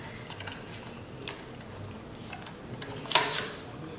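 Scattered faint ticks and taps of plastic makeup packaging being handled, with a couple of louder clicks a little over three seconds in.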